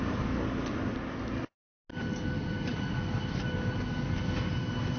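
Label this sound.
airplane cabin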